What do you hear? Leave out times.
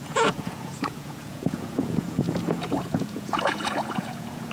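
Hooked redfish splashing at the water's surface as it is reeled in.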